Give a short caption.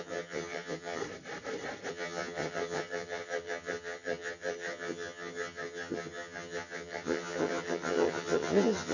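Coconut being grated by hand: the flesh of a half coconut rubbed back and forth against a handheld grater board, a steady rasping scrape in quick, regular strokes.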